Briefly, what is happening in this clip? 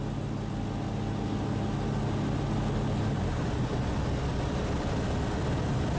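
Light aircraft's piston engine and propeller heard from inside the cockpit.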